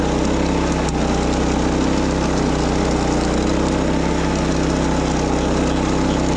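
Wing mower's small petrol engine running steadily at constant speed, with no change in pitch or load.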